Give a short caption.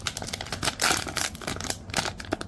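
Foil trading-card pack being torn open and crinkled in the hands.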